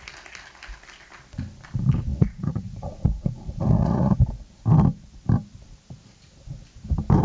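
Microphone handling noise: irregular low thumps and rumbles as the podium microphone is gripped and adjusted, with a longer rumbling stretch a little past the middle.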